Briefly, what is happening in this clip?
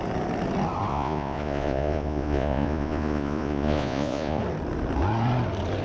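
String trimmer running steadily at speed, its line cutting through overgrown grass and weeds.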